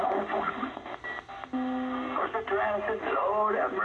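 Shortwave broadcast audio from a portable DSP SDR receiver (a Chinese Malahit clone) being tuned up the 49-meter band toward WWCR on 5935 kHz: a station's voice comes through thin, with the treble cut off. About halfway through a steady tone sounds for about half a second. The receiver is being overloaded by WWCR's strong signal even with the RF gain at zero.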